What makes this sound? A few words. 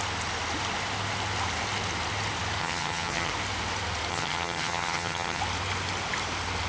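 river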